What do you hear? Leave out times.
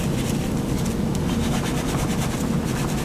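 Bristle side of a lathered surgical scrub brush-sponge scrubbing fingernails, cuticles and between the fingers in repeated scratchy strokes.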